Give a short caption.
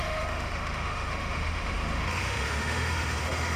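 Diesel engines of a Swaraj 744 FE tractor stuck in deep mud and the Mahindra Arjun 555 tractor hitched to pull it out, both running.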